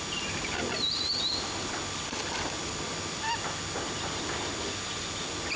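Rainbow lorikeets giving short, scattered shrill calls and chirps, with a run of calls about a second in and the loudest call just before the end. A sharp click a little past two seconds.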